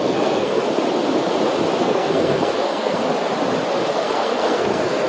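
Ocean surf breaking and washing up a sandy beach, a steady rush of waves with no single crash standing out.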